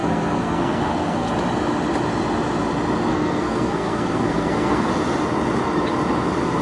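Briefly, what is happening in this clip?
JCB backhoe loader's diesel engine running steadily under load as its backhoe arm digs soil and swings it into a tipper truck.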